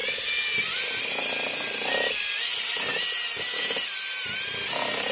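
Cordless drill-driver spinning a paddle mixer in a bucket of wall putty: a steady motor whine that wavers slightly in pitch, with the paddle churning through the thick putty.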